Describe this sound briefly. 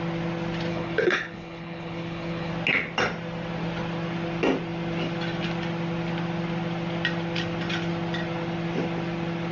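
A glass spice jar and a metal can handled on a kitchen counter: scattered sharp clinks and taps as they are set down and picked up, over a steady low hum.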